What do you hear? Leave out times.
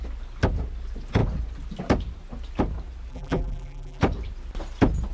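Wooden plunge churn being worked by hand.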